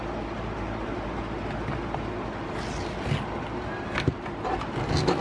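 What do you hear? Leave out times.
Tablet packaging being handled: short crackles and rustles of plastic wrap and cardboard, with a tear strip being ripped open along an orange cardboard case box, over a constant background noise.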